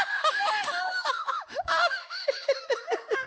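A man and a woman laughing hard together in a quick run of repeated ha-ha syllables, tapering off toward the end.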